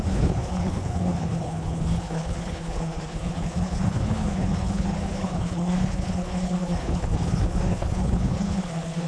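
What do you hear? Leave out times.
Blade 350QX quadcopter's electric motors and propellers humming steadily, heard close up from the camera mounted on it; the pitch drifts slightly up and down as it adjusts its hover.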